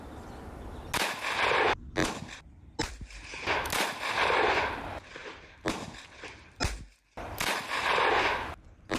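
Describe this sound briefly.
A revolver firing .38 Special rounds.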